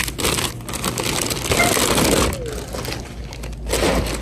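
Thin plastic shopping bags rustling and crinkling as they are handled, the loudest rustle about two seconds in.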